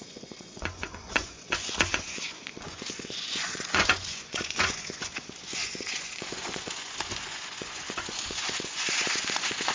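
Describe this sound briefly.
Takoyaki batter sizzling in a hot takoyaki pan.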